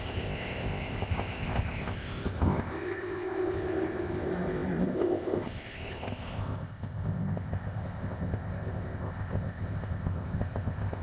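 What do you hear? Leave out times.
Boat's outboard motor throttling up from low speed.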